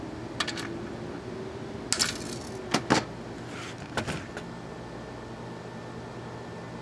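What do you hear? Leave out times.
A steady hum with a handful of sharp metallic clicks and clinks from small hand tools working on a metal amplifier chassis.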